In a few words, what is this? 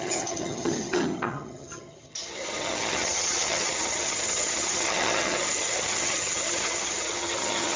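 belt sander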